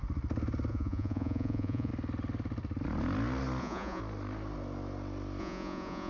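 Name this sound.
quad engine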